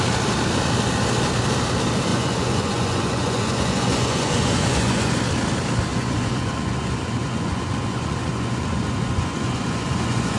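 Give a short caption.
Dometic 13.5K BTU rooftop air conditioner running: a steady rush of its fan with a low hum from the compressor underneath.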